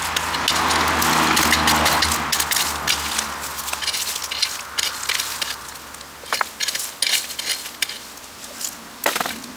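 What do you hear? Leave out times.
Hands and a small hand hoe working through dry, crumbly soil to dig out potatoes: faint scattered crackles, scrapes and small clicks, at irregular intervals, as earth and clods are raked and broken up.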